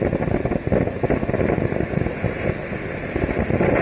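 Low-noise fountain firework burning with a steady hiss and sputter, without bangs or whistles. It grows a little louder near the end as it changes to a gold spray.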